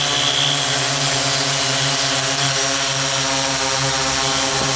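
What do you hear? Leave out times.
Multirotor drone's electric motors and propellers humming steadily, a stack of several pitches.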